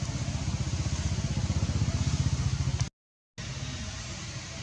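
An engine running steadily with a fast low pulse, like a nearby motorbike idling. The sound drops out completely for about half a second, three seconds in.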